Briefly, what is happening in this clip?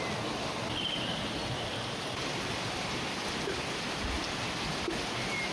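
Steady outdoor rushing noise of running water, with a few faint bird chirps.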